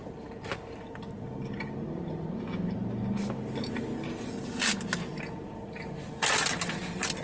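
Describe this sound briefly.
A person chewing a bite of a tortilla wrap holding an extra crispy chicken tender and mac and cheese, with soft crunches and wet mouth noises.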